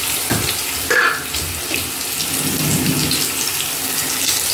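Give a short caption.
Potato wedges frying in hot mustard oil in a nonstick pan, a steady sizzle, with a few light knocks of the spatula against the pan.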